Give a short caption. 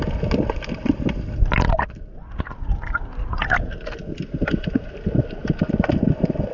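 Underwater sound picked up by a GoPro in its housing: dense crackling clicks over a steady hum.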